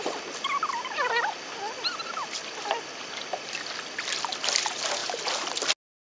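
Small waves lapping and trickling on a pebble lakeshore, with a few bird calls, short falling notes, about half a second in and again around one and a half seconds in. The lapping grows louder and more crackly near the end, then the sound cuts off abruptly.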